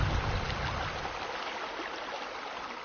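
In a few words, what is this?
water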